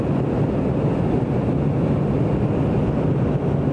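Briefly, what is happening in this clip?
Steady cabin noise of a small high-wing propeller airplane in flight: engines and propellers running at a constant level with a low hum.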